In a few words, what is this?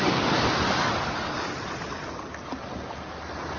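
waves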